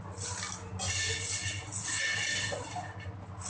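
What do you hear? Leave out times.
Popped popcorn scooped with a plastic slotted spoon and poured onto a plate: a dry rustling clatter of popcorn and utensil against the dishes, in several bursts.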